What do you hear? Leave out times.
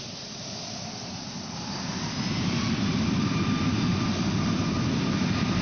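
Boeing 757's Rolls-Royce RB211 turbofan engines: a high whining hiss at low power.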